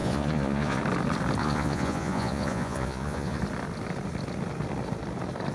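Tracked all-terrain electric wheelchair driving over packed snow, its rubber tracks and drive giving a steady, grainy crunching rumble.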